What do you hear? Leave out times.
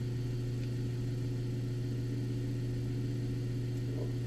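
A steady low hum runs throughout, with a few faint clicks as the air hose fitting and the grinder are handled.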